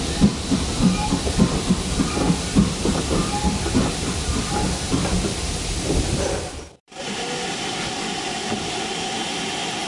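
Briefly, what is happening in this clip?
GWR Hall class 4-6-0 steam locomotive hissing steam while it stands at the head of its train. After a cut it starts away.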